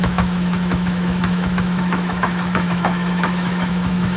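Motorized treadmill running with a steady low motor hum, while a dog's paws and nails land on the moving belt in irregular clicking footfalls, a few each second.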